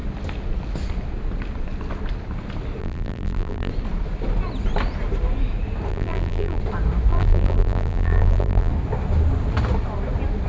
Songshan Airport Station, Taipei city - MRT stations